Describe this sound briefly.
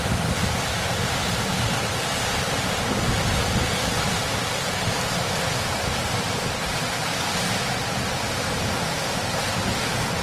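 Steady rush of flowing water.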